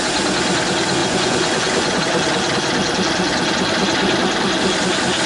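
Multi-head drilling machine running, several spindles drilling into a metal plate at once: a steady, unbroken machining noise.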